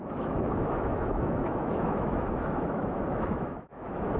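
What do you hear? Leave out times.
Rushing whitewater of a river rapid, a loud, steady rush of noise with no tone in it, heard close on a kayaker's microphone.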